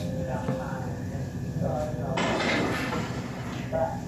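A stainless steel saucepan being handled and set onto a gas stove's burner: a sharp click, then a small knock, and a brief scraping noise about two and a half seconds in.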